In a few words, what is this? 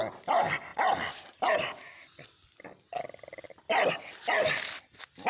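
dog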